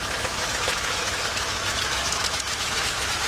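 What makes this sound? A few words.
aircraft engine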